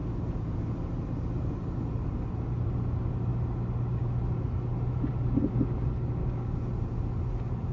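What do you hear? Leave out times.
A car driving on a paved road, heard from inside the cabin: a steady low rumble of engine and tyres.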